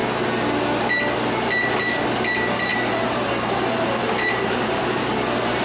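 Kitchen range's touchpad timer beeping as its keys are pressed to set a timer: about seven short high beeps in quick succession from about half a second in, the last a little later, over a steady background hiss.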